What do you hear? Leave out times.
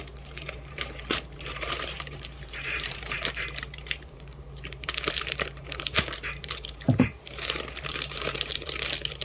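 Plastic mailer bag crinkling and rustling with many small crackles as it is handled and torn open by hand.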